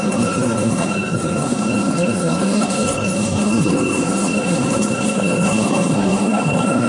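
Airbus A320 cabin noise while taxiing: a steady low rumble with several constant whining tones held throughout.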